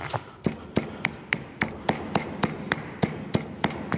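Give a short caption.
Stone pestle pounding garlic with salt and chilli flakes in a granite mortar.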